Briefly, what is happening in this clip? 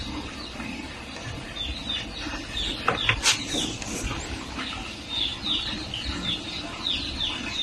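Small birds chirping over and over in short quick calls, with domestic chickens clucking and calling in the background.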